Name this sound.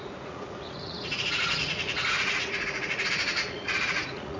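magpie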